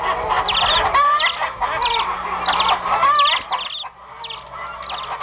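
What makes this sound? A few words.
chicken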